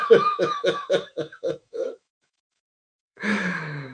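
A man laughing: a run of about ten short, quick bursts of laughter over two seconds, growing fainter and trailing off.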